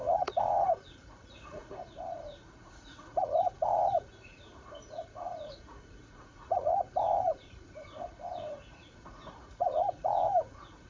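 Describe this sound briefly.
Spotted dove cooing.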